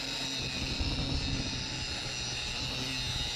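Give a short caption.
Grinder cutting through the welded seams of a lighting ballast's metal case: a steady, loud, high-pitched grinding whine whose pitch wavers as the disc bites, easing off briefly a few times.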